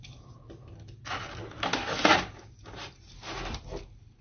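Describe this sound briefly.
Clear plastic packaging crinkling and rustling as it is handled, in several bursts with short clicks and knocks between.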